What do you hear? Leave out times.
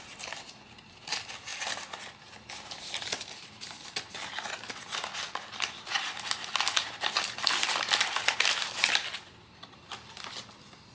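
Hands handling and opening a small cardboard blind box.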